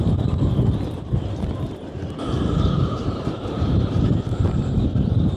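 Storm-force wind gusting hard against the microphone on an open yacht deck, a heavy rumbling roar that swells and eases with each gust, with a faint high whistle that comes and goes.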